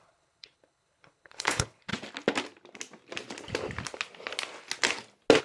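Plastic crinkling and rustling in irregular bursts, starting about a second in, with a sharper crackle near the end.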